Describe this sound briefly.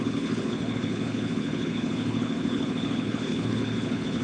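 205 series electric train running along the platform as it departs, a steady hum of motors and wheels with a few held whines.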